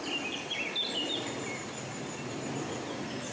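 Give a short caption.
Small songbirds chirping in short, quick phrases, over a steady low background noise.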